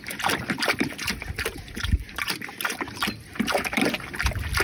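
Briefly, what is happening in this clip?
Water sloshing and splashing in a water storage tank as the float ball of the tank's float valve is handled and unscrewed from its arm, with irregular small knocks and splashes.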